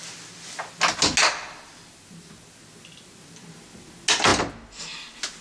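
A door being opened and shut: a quick cluster of clattering knocks about a second in, then a heavier double knock about four and a half seconds in as it closes.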